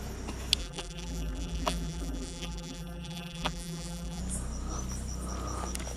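Crickets chirping in the night air, a high steady trill that turns into a rapid pulsing from about four and a half seconds in. A few short sharp clicks, the loudest near the start.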